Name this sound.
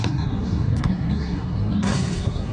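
basketball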